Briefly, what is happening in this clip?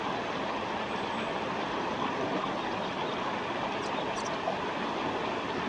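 Forest stream: water flowing steadily with an even rushing and babbling sound that does not let up.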